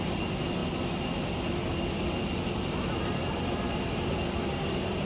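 Jet aircraft turbine noise on the apron: a steady, loud rumble with a constant high whine held throughout.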